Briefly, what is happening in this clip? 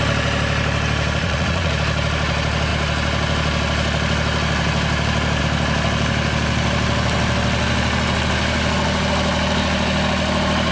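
Three-cylinder diesel engine of a 2005 Lenar LE354 tractor running steadily.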